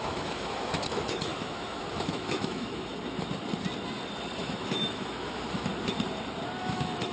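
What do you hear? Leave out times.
Miniature train running on 7¼-inch gauge track: steel wheels rumbling steadily on the rails, with irregular sharp clicks over rail joints.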